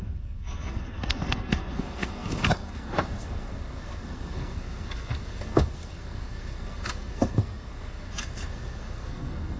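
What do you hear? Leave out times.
Scattered light clicks and knocks of hand tools and parts being handled, including a cordless impact driver picked up, over a steady low rumble; the driver is not run.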